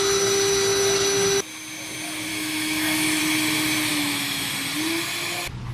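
DeWalt cordless drill whining at a steady high speed as it drills into a steel rifle barrel. It breaks off abruptly about one and a half seconds in, then runs again a little lower in pitch, sagging and picking back up before stopping near the end.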